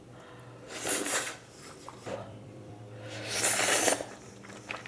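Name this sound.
slurping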